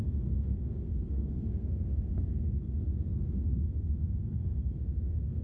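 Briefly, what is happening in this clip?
Steady low rumble inside a jet airliner's cabin as it taxis: engines at low thrust and wheels rolling, with no spool-up for takeoff yet.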